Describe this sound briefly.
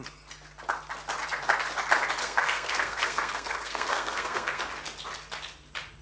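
Audience applause: many hands clapping together.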